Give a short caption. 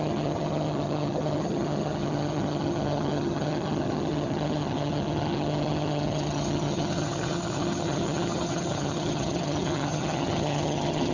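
Diesel engines of a Yanmar AW70GV tracked combine harvester and a bogged-down Mahindra tractor running together.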